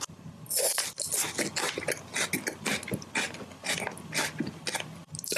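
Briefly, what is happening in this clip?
Close-miked mouth sounds of crunching and chewing a KitKat wafer bar.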